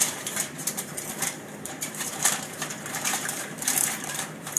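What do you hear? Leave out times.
Aluminium foil crinkling and crackling irregularly as it is folded and crimped by hand.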